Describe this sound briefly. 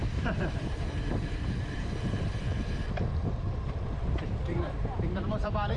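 Steady wind rush and rumble on the microphone of a camera on a bicycle in motion.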